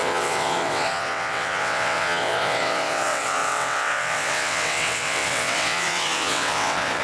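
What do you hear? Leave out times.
Suzuki AX100 single-cylinder two-stroke race motorcycles running at full throttle past the track edge. Their engine notes climb in pitch and drop sharply a few times, and more than one engine is heard at once.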